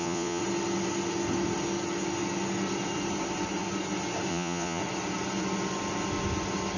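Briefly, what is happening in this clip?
Carpathian SMSA 110 sawmill running steadily under power.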